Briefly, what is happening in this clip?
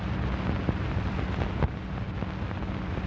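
Background noise of an old soundtrack over a blank lead-in: a steady hiss and low hum, with scattered crackle and a few sharp pops.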